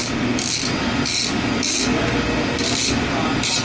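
Freshly rebuilt Profile ZCoaster BMX freecoaster hub turned by hand against its held axle: six short bursts of rapid pawl clicking as the driver ratchets. The builder takes the clicking at each end of the hub's travel as the sign of a good center spacer.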